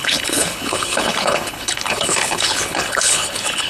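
Several people eating roasted chicken legs: wet chewing and lip-smacking with scattered sharp clicks, irregular throughout.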